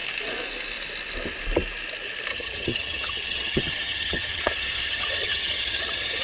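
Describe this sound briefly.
Underwater ambience picked up by a camera just below the surface: a steady rush and hiss of moving water.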